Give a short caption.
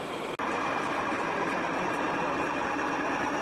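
Steady, engine-like hum of a remote-controlled model truck's diesel sound module over the general murmur of a busy exhibition hall.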